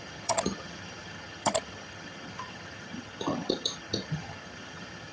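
Computer mouse button clicked twice about a second apart, each click a quick press-and-release pair; a few fainter small ticks follow a couple of seconds later.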